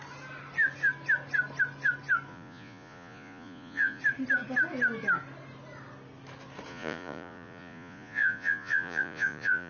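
A bird whistling a run of six or seven quick, slightly falling notes, about four or five a second. The run comes three times: early on, about halfway through and near the end. A steady low hum lies under it.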